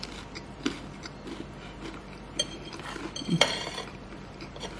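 A few light clinks of metal cutlery against crockery, the loudest one ringing briefly about three and a half seconds in, over quiet room sound.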